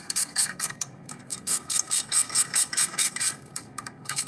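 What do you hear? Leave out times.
A hand socket ratchet clicking in quick back-and-forth strokes, running 12-point flywheel bolts into the crankshaft through the flexplate.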